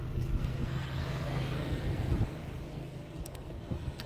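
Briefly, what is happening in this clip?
Cars passing on a road.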